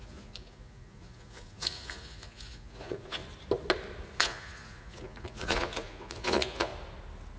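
Irregular sharp clicks and taps of hands working a plastic car badge off a tailgate with dental floss, a plastic pry tool and a cloth, until the badge comes free, over a low steady hum.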